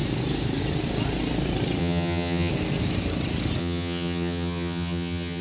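Steady rumble of street traffic, motor vehicles running.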